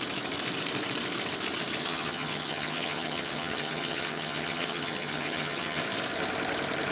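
Stuart triple expansion model steam engine running fast on steam, a rapid, even beat of its exhausts, with water and oil still spitting out of the exhaust as the last condensate clears.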